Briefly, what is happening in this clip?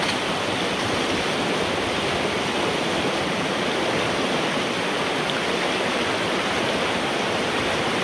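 Water rushing steadily through a road culvert pipe, heard from inside the pipe, as the beaver-dam debris that blocked it is pulled out and the flooded pond drains through.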